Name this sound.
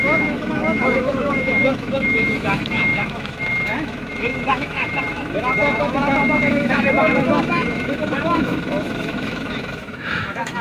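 reversing alarm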